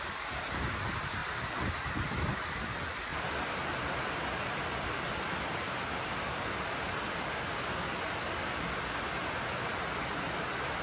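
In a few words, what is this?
rain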